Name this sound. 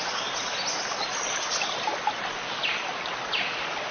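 birds and water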